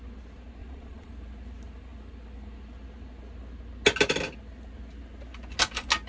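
Two short bursts of sharp clicking and clattering, about a second and a half apart, from small hard objects knocking together or being set down, over a steady low hum.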